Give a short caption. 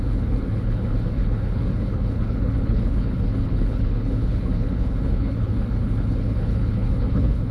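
Car driving at a steady speed: a constant low rumble of tyre and engine noise.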